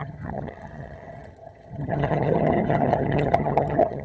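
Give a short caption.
Scuba diver breathing through a regulator underwater.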